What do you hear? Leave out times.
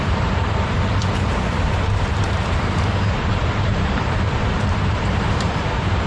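Steady rushing noise of a wide, fast-flowing river.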